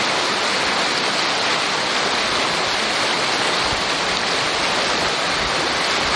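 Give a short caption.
Small creek rushing and babbling steadily.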